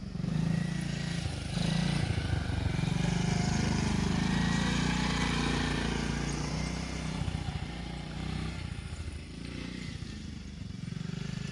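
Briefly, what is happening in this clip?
50 cc pit bike engine running as it is ridden around, its pitch rising and falling with the throttle.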